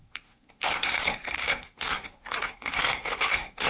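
A GAN 356 Air SM 3x3 speedcube being turned by hand: a quick run of plastic clicks as its layers are turned, starting about a second in, with one louder click near the end.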